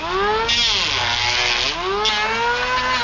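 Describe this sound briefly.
Electric hand planer cutting along a thick wooden plank, its motor whine dipping in pitch as it bites into the wood and rising again between strokes, over and over.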